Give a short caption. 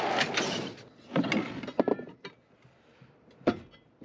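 Clicks, knocks and clatter of things being handled.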